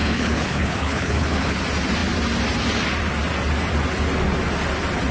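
Sawmill machinery running: a steady low hum under a broad hiss, the hiss swelling for about a second and a half near the middle.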